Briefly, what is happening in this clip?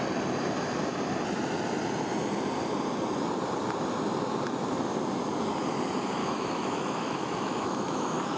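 Granulated sugar sprinkled over the surface of a custard pudding with a soft rustle.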